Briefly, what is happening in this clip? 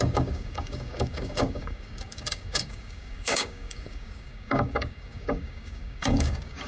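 Hand tools working on the metal parts of a tankless water heater: ratchet-like clicking with scattered sharp clicks, clinks and knocks.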